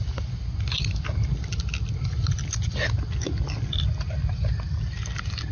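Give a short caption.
A baby macaque biting and chewing a crisp green fruit, with scattered small crunches and clicks over a low, steady rumble.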